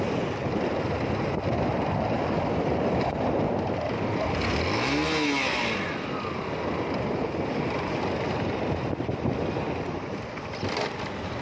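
Steady engine and road noise of riding a two-wheeler through street traffic. About four and a half seconds in, a motorcycle engine revs up and back down.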